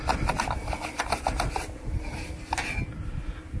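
Wet, soapy sponge scrubbing around a vehicle's fuel cap and filler recess: a quick run of short rubbing squeaks and clicks through the first two seconds and one more near three seconds, over a low steady rumble.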